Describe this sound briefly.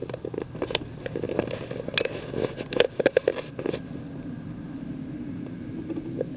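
Handling noise on a small handheld camera's microphone.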